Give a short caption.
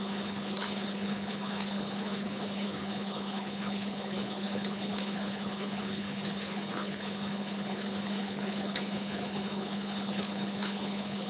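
Mouth-close eating sounds: chewing and smacking on chicken and rice eaten by hand, with a few sharp clicks, over a steady low hum.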